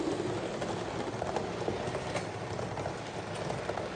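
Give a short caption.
HO scale model train running along the track, with irregular clicking of its wheels over the rail joints.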